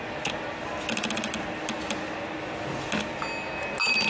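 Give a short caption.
Hand-beaten singing bowls.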